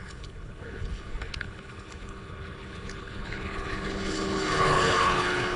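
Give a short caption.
Kayak paddling on a river: paddle strokes and water lapping at the hull.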